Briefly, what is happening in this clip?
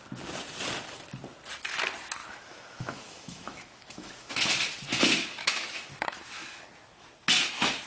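Scoopfuls of grain feed being dug out of a sack and poured into plastic buckets.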